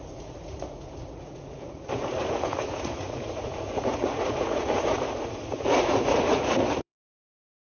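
Wood-fibre cat litter granules pouring from the bag into a plastic litter box: a steady hissing patter of pellets, faint at first and louder from about two seconds in, with sharper crackling near the end before the sound cuts off suddenly.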